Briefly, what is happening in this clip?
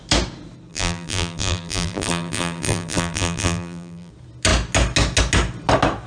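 A black pestle hammering on the spine of a kitchen knife, driving the blade through a pomfret's head into a wooden cutting board.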